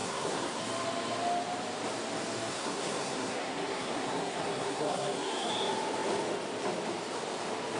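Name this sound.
electric train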